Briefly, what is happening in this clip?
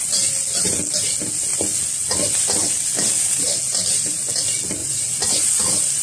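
Sliced ginger, lemongrass and shallots sizzling in hot oil in a steel wok as they are sautéed until fragrant.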